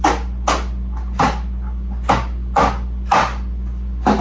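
A dog barking off and on, about eight short sharp barks at uneven intervals, over a low steady hum.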